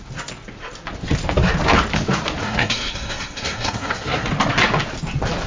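Scuffling and knocks of a puppy and a cat play-fighting, starting about a second in as a rapid run of short noises.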